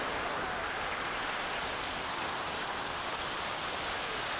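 Steady beach ambience: the wash of surf mixed with wind noise on a camcorder's microphone, with faint distant voices.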